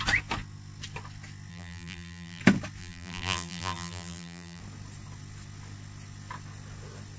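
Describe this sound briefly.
Kärcher spray extractor running steadily as its nozzle draws water out of a car's floor carpet.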